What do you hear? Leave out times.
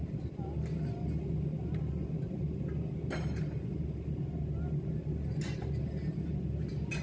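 Steel scaffold tubes and couplers being handled during dismantling, giving about six sharp metallic clanks scattered over the stretch. Under them is a steady low rumble.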